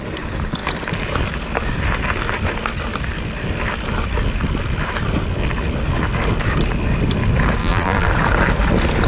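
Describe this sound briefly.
Wind buffeting the microphone over the rumble and rattle of a Nukeproof Scout hardtail mountain bike riding a rocky, rooty trail.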